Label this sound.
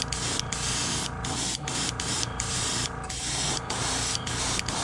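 airbrush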